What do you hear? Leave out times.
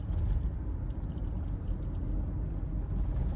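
Steady low rumble of a car's road and engine noise heard from inside the cabin while driving.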